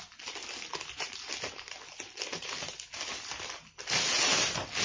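Thin clear plastic bag crinkling and rustling as it is pulled open from around a boxed action camera. The crackling gets louder about four seconds in.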